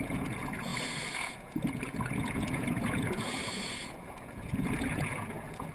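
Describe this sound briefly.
Scuba regulator breathing heard underwater.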